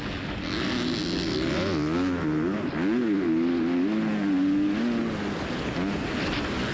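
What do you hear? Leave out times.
A KTM 250 SX-F motocross bike's single-cylinder four-stroke engine revving up and down on board during a lap.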